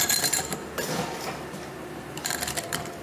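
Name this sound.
ice cubes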